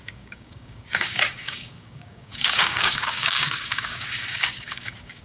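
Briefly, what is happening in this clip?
Square sheet of origami paper being handled, folded and creased by hand against a tabletop: crisp rustling and sliding in repeated spells with short pauses between them.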